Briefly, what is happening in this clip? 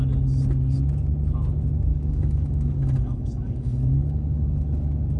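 Car cabin noise on the move: a steady low engine and road drone, its engine note stepping up and down a few times.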